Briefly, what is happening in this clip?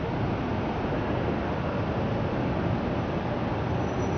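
Steady road and traffic noise from a car being driven through busy city streets.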